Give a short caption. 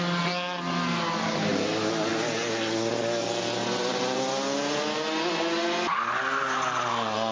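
Racing go-kart engine revving up and down as the kart laps the circuit, its pitch rising on the straights and dropping for the corners.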